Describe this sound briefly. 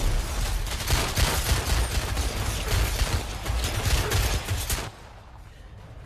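Film gunfight gunfire: a long volley of shots in rapid succession, with pistols among the guns firing.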